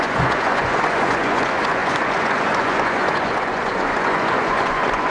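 A crowd applauding, a dense, steady clapping that holds at one level throughout.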